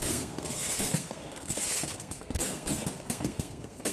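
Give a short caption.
New Year fireworks and firecrackers going off in a dense, continuous barrage: many sharp bangs in quick succession over a constant crackle.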